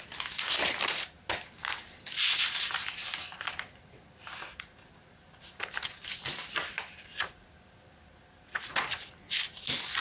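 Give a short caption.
Paper rustling in short bursts as paper flaps and index-card flaps glued into a notebook are lifted and the pages turned.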